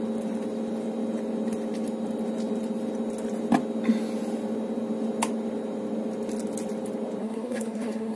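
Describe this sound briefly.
A steady low hum, with a few light clicks and knocks as avocado is scooped from its skin with a spoon into a plastic tub.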